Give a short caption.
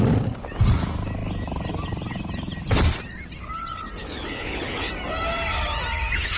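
Animal calls.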